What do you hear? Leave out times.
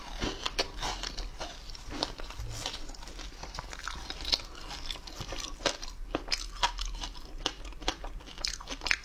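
Biting and chewing a slab of frozen passion fruit ice, pulp and seeds frozen solid: a dense run of sharp crunches and cracks as the ice breaks between the teeth.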